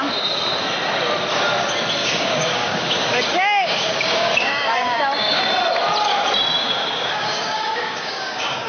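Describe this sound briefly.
Live basketball game sound in a large gym: the ball bouncing on the hardwood floor and sneakers squeaking, with voices of players and spectators carrying through the hall.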